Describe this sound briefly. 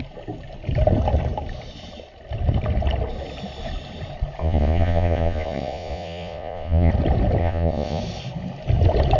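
Water sloshing and bubbling heard through a GoPro's waterproof housing, muffled and low.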